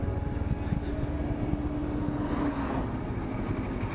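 Motorcycle on the move, with a steady low rumble of engine and wind noise, while an oncoming truck goes past. A steady hum in the mix drops slightly in pitch about two and a half seconds in.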